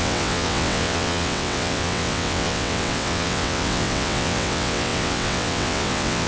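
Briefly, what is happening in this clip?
Loud, steady static hiss, even from low to high pitch, that starts and stops abruptly. It is noise on the audio track that masks any sound from the pan.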